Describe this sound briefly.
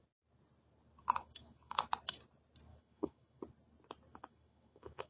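Close-up crunchy chewing of dried multani mitti (fuller's earth) clay pieces coated in clay paste.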